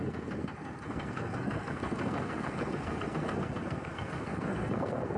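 Boat engine idling steadily, a dense, even mechanical drone.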